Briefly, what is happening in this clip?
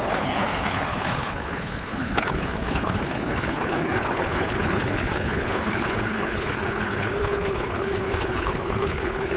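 Bicycle tyres humming on asphalt while riding, under steady road and traffic noise.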